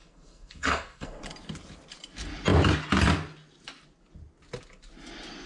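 Several sharp knocks and clatters of metal tools or engine parts handled on a workbench, loudest about half a second in and twice close together near the middle, followed by a soft steady hiss.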